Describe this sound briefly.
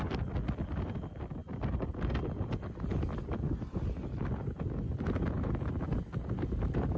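Wind buffeting the microphone of a camera riding on a moving vehicle, a loud, steady rush over the low rumble of the vehicle on the road.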